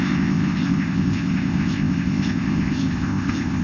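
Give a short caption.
Engines of a backhoe loader and a Toyota Bandeirante 4x4 running as the loader tows the mud-stuck Bandeirante out.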